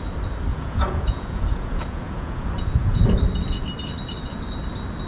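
Wind buffeting the microphone with a steady low rumble, while a faint high ringing tone comes and goes over it. The sound cuts out abruptly for an instant near the end.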